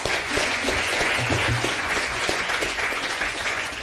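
Audience applauding, a dense patter of many hands clapping that eases slightly near the end.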